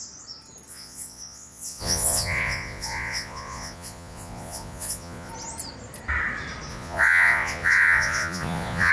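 Crows cawing: two harsh caws about two seconds in, then a louder run of four caws in the second half, over faint chirping of small birds.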